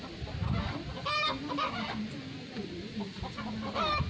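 Chickens clucking, with short, higher calls about a second in and again near the end, over some low rustling.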